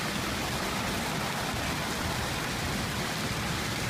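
Heavy rain falling, a steady even hiss of downpour.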